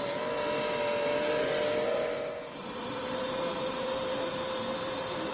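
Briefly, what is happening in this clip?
Electric hydraulic pump of a scale RC Liebherr 944 Litronic excavator whining steadily. Its pitch sags briefly again and again as the boom and bucket take load.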